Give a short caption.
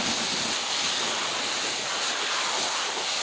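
High-pressure water jet from a Kranzle 1152TST pressure washer spraying steadily onto a car's wheel and bodywork, rinsing off foam with a loud hiss.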